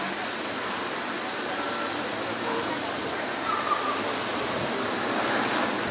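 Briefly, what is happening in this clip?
City traffic on a wet road, a steady hiss of tyres on wet asphalt.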